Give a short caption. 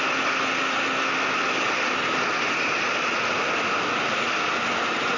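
Motorcycle engine and heavy wind rush at highway speed.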